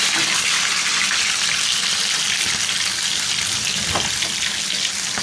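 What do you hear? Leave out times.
Marinated fish frying in hot oil.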